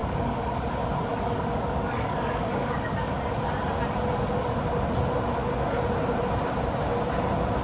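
Kawasaki–CRRC Sifang CT251 metro train running at steady speed, heard from inside the carriage: a steady rumble of wheels on rail with a steady whine over it.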